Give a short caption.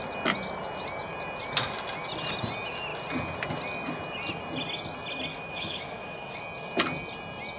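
British level crossing yodel alarm warbling in a fast repeating pattern while the barriers lower, with a few sharp clicks.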